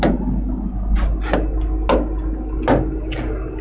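Light, irregular clicks and taps from a pen at a writing board, about seven in four seconds, over a low steady hum.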